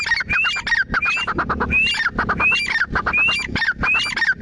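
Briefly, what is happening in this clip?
Grey francolin calling.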